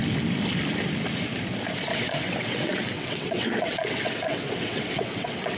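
Water buffalo wading and grazing in shallow floodwater: scattered small splashes and sloshes with short irregular clicks throughout.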